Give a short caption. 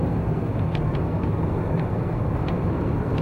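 Steady low road rumble inside the cabin of a car cruising at highway speed, with a few faint light clicks.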